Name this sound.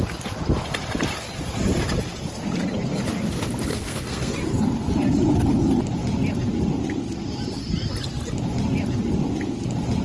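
wind noise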